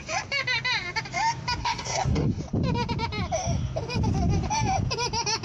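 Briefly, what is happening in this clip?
A toddler laughing hard: a long run of high-pitched giggles in quick bursts.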